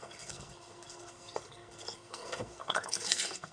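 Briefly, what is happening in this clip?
A wet grout sponge scrubbing and wiping freshly grouted porcelain plank tile, with water splashing and dripping, in short irregular strokes: the grout-haze wash-down.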